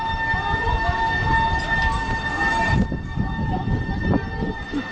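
Emergency siren sounding at a fire, held at one steady pitch rather than wailing, weaker about two and a half seconds in and stronger again near the end, over a background of street noise.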